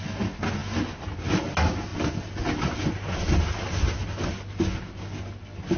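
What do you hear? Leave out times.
A toilet being wiped down with antibacterial wipes: soft rubbing and handling.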